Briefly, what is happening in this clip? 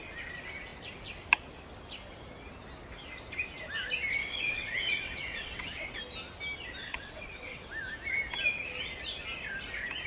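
Small birds chirping in scattered bursts, faint. A few single sharp taps of a knife on a wooden cutting board come in between.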